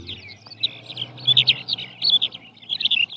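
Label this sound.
birds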